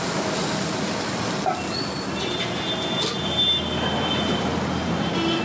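Steady sizzling hiss of uttapams cooking on a hot flat iron griddle, with one sharp tap a little under two seconds in.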